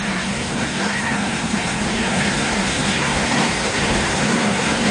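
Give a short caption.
Water pouring from a wall-mounted tap into a clawfoot bathtub as it fills.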